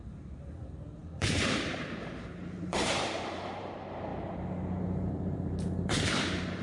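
Aerial fireworks going off: three sharp bangs, about one and a half seconds in, a second and a half later and again near the end, each trailing off in a rolling echo.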